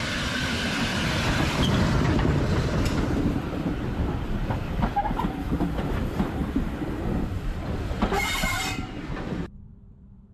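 Heritage railway passenger coaches passing close by: a steady rumble of wheels on rails with scattered clicks from the rail joints. A brief high-pitched tone sounds near the end, just before the sound cuts off abruptly.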